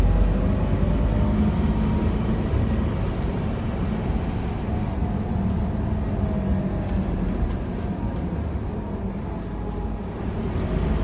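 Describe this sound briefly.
Scania K230UB city bus heard from inside the passenger cabin: the diesel engine and drivetrain run with a deep rumble, and a whine that rises and falls in pitch several times as the bus pulls away and drives on.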